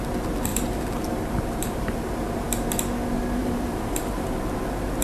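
About six scattered light clicks from a computer mouse, over a faint steady room hum.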